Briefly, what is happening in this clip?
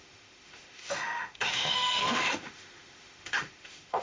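Thermomix lid and mixing bowl being handled.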